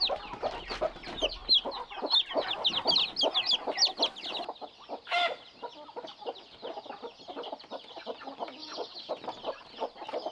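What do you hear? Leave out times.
A flock of chickens clucking, with many short, quick high calls packed densely over lower clucks.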